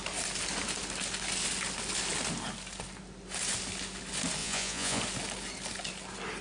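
A whitetail doe, down after an arrow hit, thrashing and kicking in dry leaves and forest litter. The crunching and rustling come in two spells with a short lull between them, with a few sharp cracks. These are the death throes of the shot deer.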